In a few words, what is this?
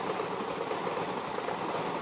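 passenger train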